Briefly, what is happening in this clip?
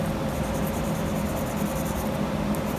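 Graphite pencil shading on paper.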